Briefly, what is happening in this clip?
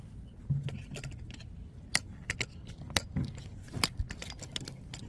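Irregular small metallic clicks and clinks from a folding multitool being handled and a screw being driven into a mousetrap's base against a tree trunk.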